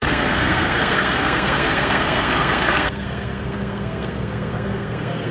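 Silence for nearly a second, then a loud, steady rushing noise. A little before three seconds in it drops to a quieter, steady vehicle engine hum.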